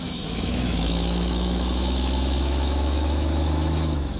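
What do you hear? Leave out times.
Motor vehicle engine running and revving.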